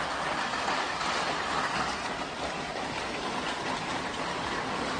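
Strong storm wind and heavy driving rain, a steady, even rushing noise.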